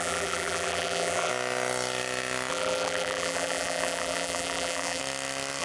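Portable fire pump's engine running steadily at full throttle, pumping water through the attack hoses, its pitch level and unbroken.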